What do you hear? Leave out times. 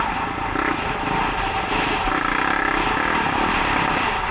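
Honda CRF450X dirt bike's single-cylinder four-stroke engine running and revving up and down while riding a rocky trail, with the bike clattering and rattling over the rough ground.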